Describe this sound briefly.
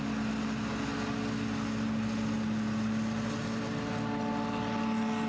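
Heavy diesel engines of a Fendt tractor and a forage harvester running steadily under load while chopping maize into a silage trailer: a loud, even drone with a strong low hum.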